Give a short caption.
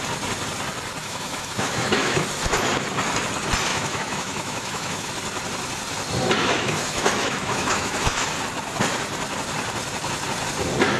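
Automatic chain-link fence weaving machine running: a steady metallic clatter and rattle as it spirals wire into diamond mesh.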